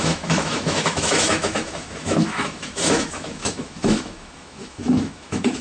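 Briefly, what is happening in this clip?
Domestic cats scrabbling on and inside a cardboard box.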